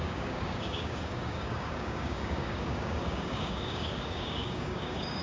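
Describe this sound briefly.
Steady highway traffic: the engines and tyres of passing cars, motorbikes, auto-rickshaws and trucks, with several short horn toots scattered through.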